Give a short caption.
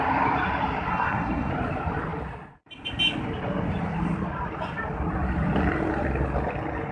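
Busy city road traffic: coach and car engines and tyres passing close below.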